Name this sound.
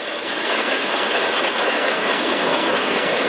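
freight train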